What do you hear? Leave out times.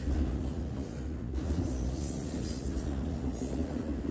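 Union Pacific double-stack container freight train rolling past close by at speed: a steady heavy rumble of steel wheels on rail, with brief high-pitched metallic squeals coming and going.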